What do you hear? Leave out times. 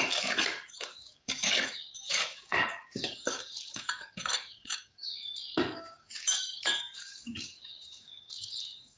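Dry potting soil scooped and pressed by hand into a terracotta pot around a plant's roots: irregular scraping and crumbling with sharp clinks against the clay.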